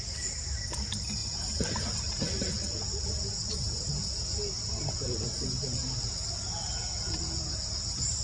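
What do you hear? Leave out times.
Steady chorus of insects: a continuous, unchanging high-pitched drone, over a low rumble.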